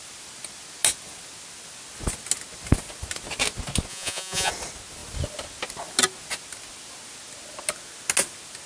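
Sporadic sharp clicks and light knocks, with small rattles between them, of hands working the fittings of a boat's bimini top frame and windshield. The two loudest clicks come about a second in and near the end.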